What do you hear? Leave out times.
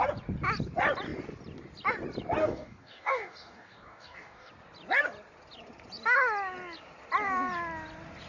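A dog barking: a quick run of short, high barks.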